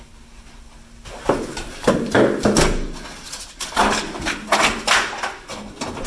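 A hotel room door being handled: a run of clicks, knocks and thumps from the door and its latch, starting about half a second in, with the loudest thump near the end.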